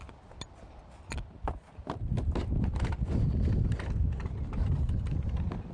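Folding camper trailer being closed up by hand: a plastic step stool set down and the hinged roof panel pushed down, giving a string of irregular light knocks and clicks. A low rumble sits under the knocks from about one and a half seconds in.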